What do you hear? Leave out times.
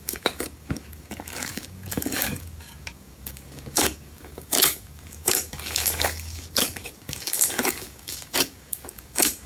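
Hands squeezing, stretching and folding a big mass of glossy slime, making irregular sticky crackles and sharp pops.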